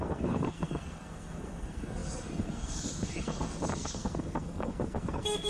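Motorcycle running along a road, with wind buffeting the microphone. Near the end the horn gives two short toots.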